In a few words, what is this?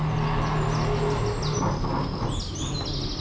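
bird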